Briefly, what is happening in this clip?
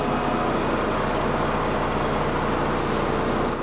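City bus running, heard from inside the cabin: a steady engine and running drone with whining tones.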